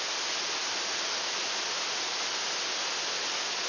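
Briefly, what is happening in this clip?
Wide curtain waterfall pouring over a rock ledge into the churning pool below: a loud, steady rush of falling water.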